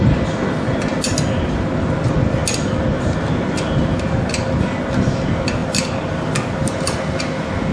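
Scattered sharp metallic clicks and taps of a hand wrench working the carburetor boot mounting nuts on a snowmobile engine, at irregular intervals over a steady low hum.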